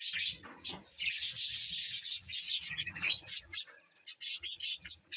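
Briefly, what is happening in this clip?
A flock of budgerigars chattering: dense, rapid, high-pitched chirps and warbles.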